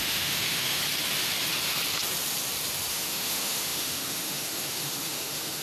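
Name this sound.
rain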